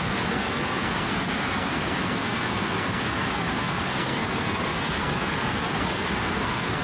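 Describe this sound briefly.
Fast-flowing mountain river rushing over rocks.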